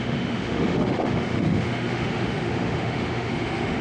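Steady outdoor mechanical background hum, with a faint high steady tone running through it and a brief louder wavering sound about a second in.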